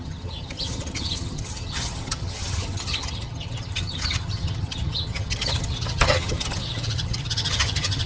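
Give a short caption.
Leafy branches rustling and scraping against a homemade plastic-pipe fruit picker on a pole as it is worked through the tree, with scattered light clicks and knocks as fruit is pulled off and drops into the pipe.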